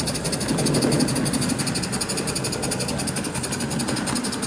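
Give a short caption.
Live-steam gauge 1 model of a Southern Pacific F-4 2-10-2 steam locomotive running along the track: a rapid, steady chatter of exhaust and wheels over a high hiss of steam.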